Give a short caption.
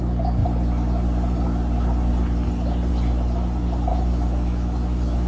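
Aquarium sponge filter bubbling: a steady fine trickle and splash of water over a constant low hum.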